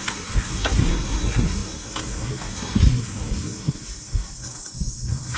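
Wind buffeting the microphone in uneven gusts, loudest a little past halfway, with a few faint, sharp ticks in the first half.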